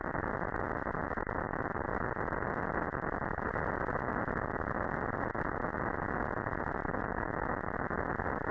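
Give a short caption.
Very loud, harsh, distorted noise with nothing above about 2 kHz, like heavily overdriven audio.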